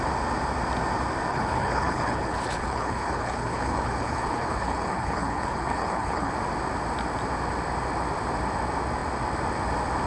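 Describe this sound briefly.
Radio-controlled P-51D Mustang model plane in flight, its motor and propeller running at a steady pitch with a constant rush of air over the plane, picked up by the camera on board.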